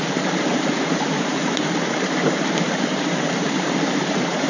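Creek water running with a steady rushing hiss, and a single sharp click about two seconds in.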